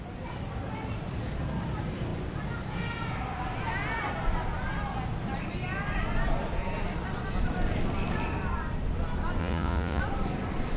Soundscapes > Urban
250730 165533 PH Loud siren in Calapan
Loud warning siren in Calapan city at 5PM. Everyday at 7AM, 12PM and 5PM, people living in Calapan city (Oriental Mindoro, Philippines) can hear the loud siren audible at #0:30. As I recorded it as 5PM, one can also hear students chatting and playing in the suroundings, some distant street loudspeakers, and quite heavy traffic in the town. Recorded in July 2025 with a Zoom H5studio (built-in XY microphones). Fade in/out applied in Audacity.
Calapan-city, typhoon, urban, city, soundscape, people, military, danger, noisy, fire, alert, Philippines, field-recording, bomb, traffic, vehicles, defence, atmosphere, town, voices, ambience, disaster, alarm, civil, siren, hurricane, loud, tornado